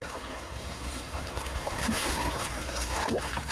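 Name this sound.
water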